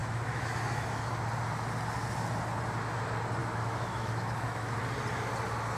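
Steady outdoor background noise with a constant low hum underneath; no distinct events stand out.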